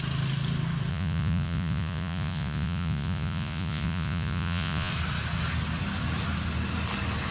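A motor runs steadily with a low hum, under a constant hiss, with a few faint clicks.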